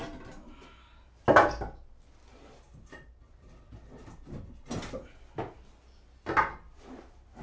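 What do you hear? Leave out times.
Log sections knocking and clunking against each other as they are shifted by hand in a woodpile, with scraping between the knocks.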